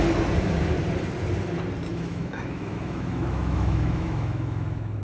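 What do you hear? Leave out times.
A low rumble with a steady hum, like a road vehicle passing.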